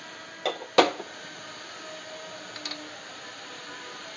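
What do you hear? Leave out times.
Small white cups and lattice-edged saucers clinking as they are set down one by one on a tray: a string of sharp clinks and taps.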